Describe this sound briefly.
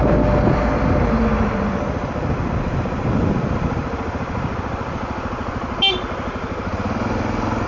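Motorcycle running at low speed in city traffic.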